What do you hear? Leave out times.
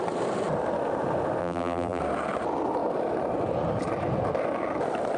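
Skateboard wheels rolling fast over rough pavement, a steady loud grinding noise.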